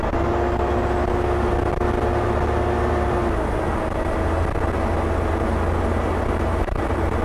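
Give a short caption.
Volvo B7TL double-decker bus, with its 7-litre six-cylinder diesel, heard from inside the saloon while travelling at steady speed. There is a steady engine and road rumble with a held drivetrain whine.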